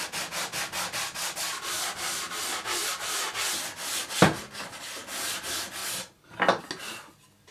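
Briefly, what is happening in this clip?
Hand sanding the edges of Swiss stone pine boards with a sanding block.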